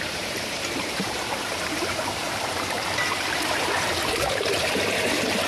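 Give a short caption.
Shallow creek water running over rocks, with hands splashing in it to clear leaves and debris from the water supply's intake.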